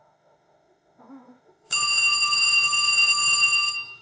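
Telephone ringing: a single ring about two seconds long. It starts about halfway through, after near silence, and stops just before the end.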